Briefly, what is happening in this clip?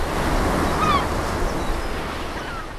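Birds calling in short chirps and falling cries over a steady rushing background.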